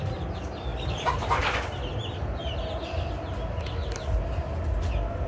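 Birds chirping: many short high chirps at irregular intervals, over a steady low rumble, with a brief rustle-like noise about one and a half seconds in.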